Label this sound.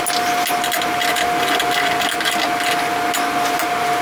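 ratchet wrench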